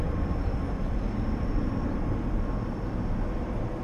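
Airbus A330 airliner's jet engines as it climbs away after takeoff: a steady low jet rumble that slowly fades as the aircraft recedes.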